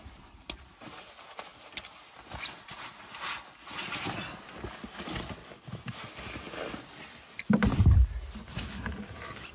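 Rustling and rubbing as a wet dog is wiped down at an open car door, with a heavy thump about seven and a half seconds in.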